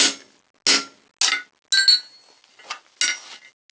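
Hand hammer blows on a slot punch being driven through hot 1/2-inch round steel bar: about seven strikes, roughly every half second, each a sharp clink with a short metallic ring, one near three seconds in fainter.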